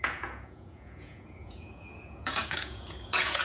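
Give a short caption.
A metal spoon and spatula clinking against a steel wok as seasonings are added to seared duck pieces and tossed. There are several separate sharp clinks.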